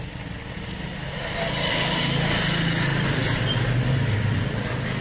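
A motor vehicle driving past on the street, its engine and tyre noise swelling to a peak about two to three seconds in and then easing off.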